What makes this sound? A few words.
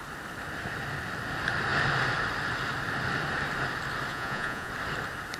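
skis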